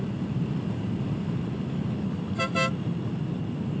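Suzuki Burgman 650 scooter's horn giving two short toots about two and a half seconds in, a warning to a driver pulling out in front. Steady wind and road noise from riding at speed runs underneath.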